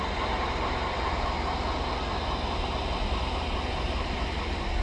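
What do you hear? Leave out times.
Car running on the road.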